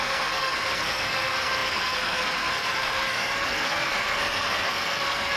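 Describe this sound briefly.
Brushless motors and propellers of a micro FPV quadcopter (HGLRC 1104 7500kv motors spinning Gemfan 3018 props) whining steadily in flight, heard through the onboard camera's microphone. The whine wavers slightly in pitch with throttle over a steady hiss.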